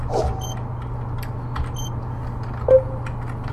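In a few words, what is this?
menu sound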